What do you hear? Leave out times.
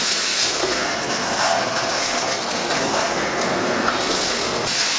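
Automatic packing machine for aerosol spray cans running: steady mechanical clatter of the mechanism and cans.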